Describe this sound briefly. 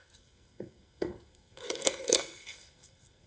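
Close-up crinkling and crackling as plastic piping bags, clay and slime are squeezed and worked by hand.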